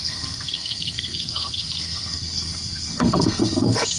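Water splashing and sloshing as a gill net is hauled up by hand beside a wooden boat, starting about three seconds in. A steady high insect drone runs underneath.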